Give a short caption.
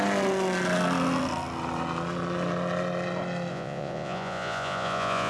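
Engine of a giant-scale 108-inch Extra 330LT radio-control aerobatic plane running in flight, its pitch rising and falling as the throttle changes and the plane passes through its manoeuvres.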